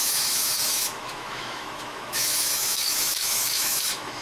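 Aerosol can of spray adhesive hissing in spurts. It sprays for about a second, stops for just over a second, then sprays again for nearly two seconds before a short pause.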